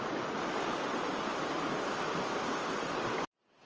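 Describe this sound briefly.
Crickets frying in oil in a wok, sizzling steadily.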